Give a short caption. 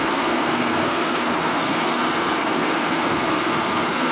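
Windsor C-14 box fan running steadily on its high setting: an even rush of air from the blades over a low motor hum, on a test run after restoration.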